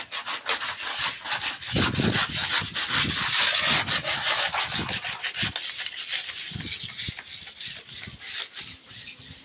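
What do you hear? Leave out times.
Hand tools scraping and rubbing over a broken-tile mosaic roof floor in rapid, repeated strokes, as cracks are worked for filling. A few dull thumps.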